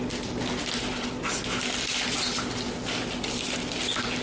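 A plastic orchid pot being squeezed, crinkling, and old bark potting mix rustling as the root ball is worked loose and pulled out, giving irregular crackling and rustling.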